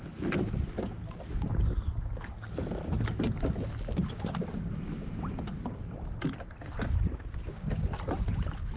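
Sounds aboard a fishing kayak on the water: irregular knocks and clicks of gear against the hull over a steady low rumble of water and wind buffeting the microphone.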